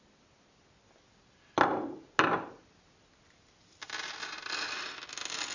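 Two sharp knocks, about half a second apart, then a handful of small metal upholstery nails poured onto a wooden workbench, clattering for about two seconds.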